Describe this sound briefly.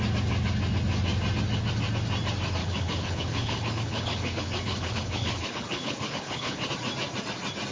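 Battery-powered toy trains running on plastic track: small electric motors whirring and wheels clicking steadily along the rails.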